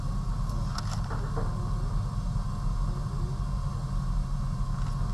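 A steady low background rumble, with a few faint light clicks and scratches of pencil on tracing paper about a second in.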